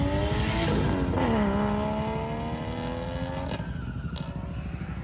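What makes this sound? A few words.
car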